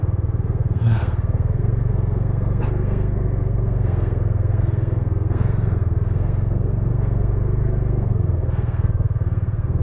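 Bajaj Dominar 250's single-cylinder engine running steadily under way as the motorcycle is ridden, with a few short rattles over rough road.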